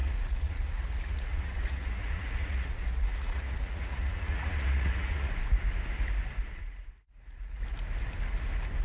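Wind rumbling on the microphone over choppy lake water lapping. The sound cuts out briefly about six and a half seconds in.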